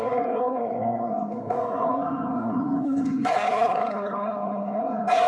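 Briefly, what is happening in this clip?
Large, newly consecrated Orthodox church bell struck by its clapper, which is pulled on a rope by hand. It rings about seven strokes at uneven intervals.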